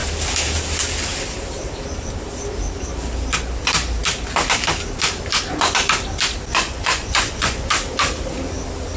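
A blade hacking at the base of a green bamboo stem: a run of sharp knocks, about three a second, starting about a third of the way in. They stop briefly and start again near the end.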